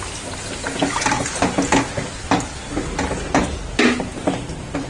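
Spatula stirring water into thick masala gravy in a kadai, scraping and tapping against the pan in a run of small clicks, with one sharp knock about four seconds in.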